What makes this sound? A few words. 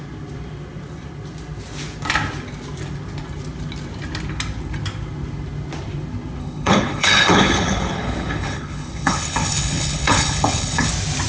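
frying onion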